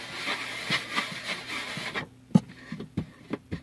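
Hands kneading and rolling soft homemade play dough on a floured surface: a rubbing, scraping sound, then from about halfway several sharp, irregular knocks against the surface.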